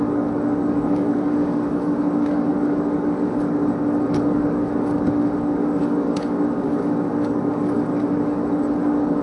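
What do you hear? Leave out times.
A steady hum at one unchanging pitch over a low hiss, with a few faint taps as a butter knife cuts banana slices into a plastic blender jar.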